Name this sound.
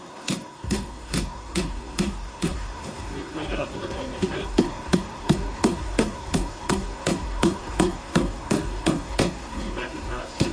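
hammer on anvil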